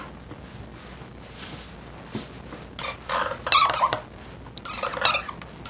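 Dry-erase markers squeaking and scratching across small whiteboards as children write a word, in a few short strokes about halfway through and again near the end.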